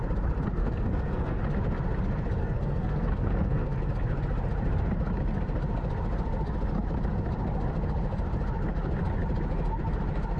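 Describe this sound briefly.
The 15-inch gauge steam locomotive River Mite and its train running along the line: a steady, even rumble of the train in motion.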